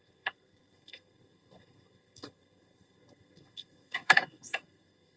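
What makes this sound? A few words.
camera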